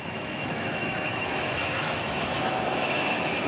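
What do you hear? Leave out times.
The four Pratt & Whitney F117 turbofan engines of a Boeing C-17A Globemaster III at takeoff power, a continuous heavy jet roar.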